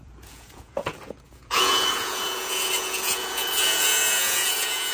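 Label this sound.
cut-off tool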